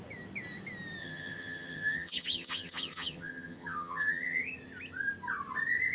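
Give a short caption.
A caged bimoli songbird singing.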